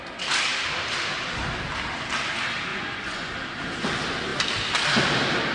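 Ice hockey play: skate blades scraping across the ice, with several sharp clacks of sticks and puck, the loudest a little past four and a half seconds in.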